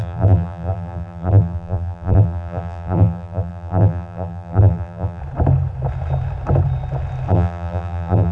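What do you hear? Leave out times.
A car driving through floodwater in heavy rain, heard from inside the cabin.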